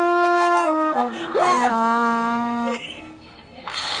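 Trumpet blown by a beginner: a few long held notes that step down in pitch and stop about three seconds in, with laughter over them.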